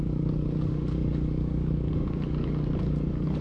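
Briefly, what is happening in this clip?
Motorcycle engine running at a steady pace while riding, with a constant low rumble underneath.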